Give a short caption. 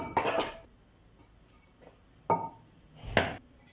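Hatchet blows splitting kindling on a wooden chopping block.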